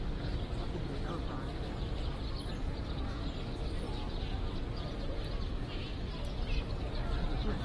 National Taiwan University, Taipei City - walking in the university
Air conditioning noise, bicycle, In the university
Da’an District, Taipei City, Taiwan, 22 February 2016, 11:42